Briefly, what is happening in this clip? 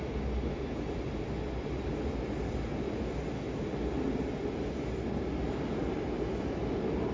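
Vienna U-Bahn trains standing in an underground station.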